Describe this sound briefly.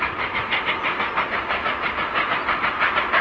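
A train running.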